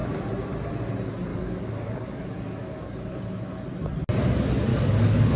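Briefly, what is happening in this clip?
A JCB Fastrak tractor's engine runs steadily while its trailer is raised to tip.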